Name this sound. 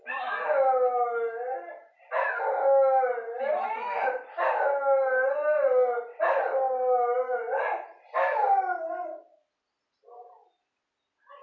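dog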